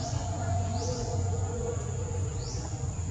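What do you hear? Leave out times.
Outdoor insect and bird chorus: a steady high-pitched insect drone with repeated short rising chirps over a steady low rumble.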